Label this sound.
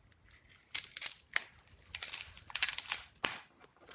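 feathers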